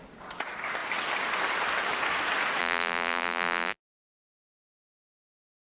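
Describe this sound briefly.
Concert audience applauding.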